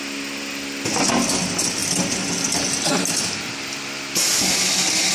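A 3-in-1 bottled-water filling machine for 3- and 5-gallon bottles running. A steady hum is followed from about a second in by clanking and clicking of the chain conveyor and bottle-handling mechanism. Near the end a steady hissing rush starts suddenly.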